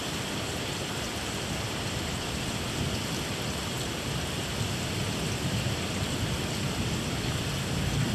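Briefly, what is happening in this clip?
Steady rain falling during a thunderstorm.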